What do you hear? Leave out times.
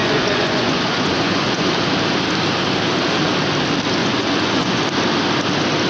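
Steady rushing din of a plastic tube extrusion line: water running and spilling from the cooling tank together with the machinery running. It is an even, unbroken noise with no distinct knocks or rhythm.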